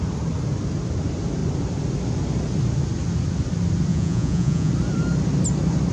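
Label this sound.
ambient noise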